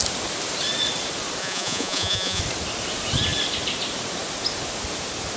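Golden-shouldered parrot giving three short whistled calls, each rising then falling, a little over a second apart, over a steady outdoor hiss. Two low bumps on the microphone come near the middle.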